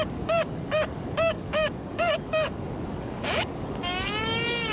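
Quest Q30 metal detector giving a run of short, evenly repeated target beeps as its coil sweeps back and forth over a buried target, then, near the end, a longer, lower tone lasting about a second. A steady rush of surf runs underneath.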